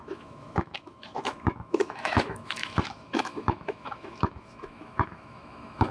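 Basketball dribbled on an asphalt court: a series of sharp bounces, roughly one every two-thirds of a second, slightly uneven.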